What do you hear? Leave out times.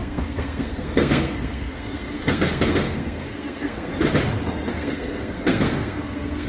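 Norfolk Southern intermodal freight train passing close by: a steady rumble of cars with repeated clacks from the wheels.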